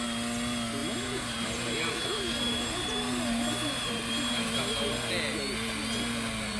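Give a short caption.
Radio-controlled aerobatic airplane flying overhead, its motor whine rising and falling in pitch with the throttle, with people's voices in the background.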